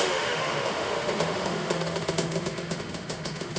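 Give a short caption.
Kawasaki Ninja 150 RR two-stroke single-cylinder engine running through a CMS expansion-chamber exhaust: held at raised revs.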